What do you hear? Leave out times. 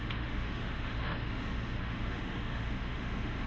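Work noise of a concert gear load-out.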